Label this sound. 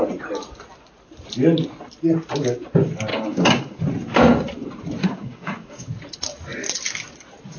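speech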